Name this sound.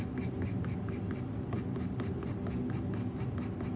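pencil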